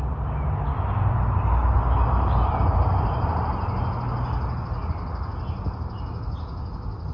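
Insects trilling steadily at a high pitch in an evening chorus, with scattered short bird chirps. A soft rushing background noise swells about one and a half seconds in and fades again.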